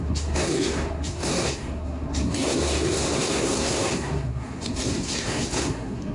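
Water squirted from a water gun against a glass door: a few short spurts, then one longer spray of about a second and a half, then two more short spurts, with a steady low hum underneath.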